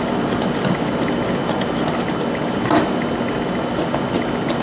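Fingers pressing and patting balls of bread dough flat on a silicone baking mat: faint soft pats and ticks, with one short, sharper tap about three seconds in.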